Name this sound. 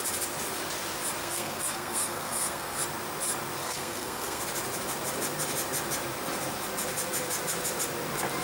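pencil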